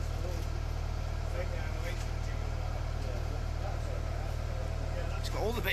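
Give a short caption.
Old inboard engine of a 1970s canal cruiser running steadily under way, a deep even drone heard from inside the cabin. Scattered knocks and rustles of boxes and spare filters being handled in a locker.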